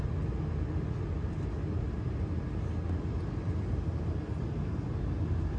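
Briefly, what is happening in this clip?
Steady, loud rumble of airliner cabin noise inside an Airbus A220-300: its Pratt & Whitney PW1500G geared turbofan engines and airflow, mostly low in pitch with an even hiss above.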